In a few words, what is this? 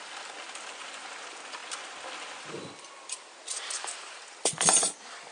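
samovar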